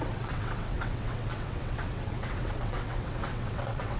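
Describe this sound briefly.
Irregular plastic clicking and clacking of a Gigaminx puzzle's layers being turned, mixed with soft catches of a juggled ball, over a steady low hum.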